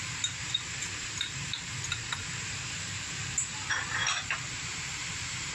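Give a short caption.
Shredded carrot, capsicum and cabbage frying in a pan with a steady sizzling hiss.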